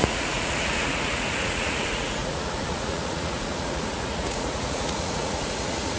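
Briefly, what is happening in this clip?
Steady rushing of a boulder-strewn mountain river's white-water rapids, the river running high with rainwater.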